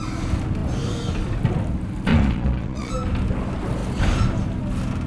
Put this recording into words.
docs moving, water and metal noises, boats and people